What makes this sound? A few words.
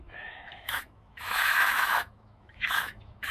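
concrete float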